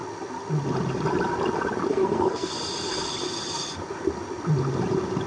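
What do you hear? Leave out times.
Scuba diver breathing through a regulator underwater: a short hiss on each inhale alternates with a longer rush of bubbles on each exhale, about six breaths in all.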